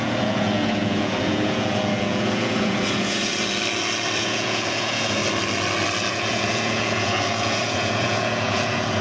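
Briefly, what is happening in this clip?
Diesel engine of a Valtra tractor running steadily as it pulls a silage trailer past.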